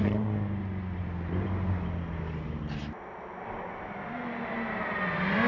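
Rally cars driving past at full speed. One car's engine note falls away as it passes just after the start; after an abrupt break about halfway, a second car approaches with its engine revving higher, dipping once at a gearchange, and passes right at the end.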